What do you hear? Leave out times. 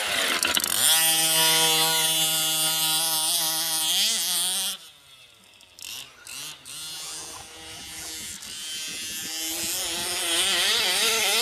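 The small two-stroke gas engine of a King Motor T2000 1/5-scale RC truck, revving hard in long steady high-rev runs.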